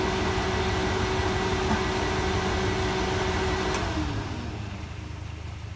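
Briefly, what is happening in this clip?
Indesit washing machine on spin, its motor giving a steady whine as the drum turns.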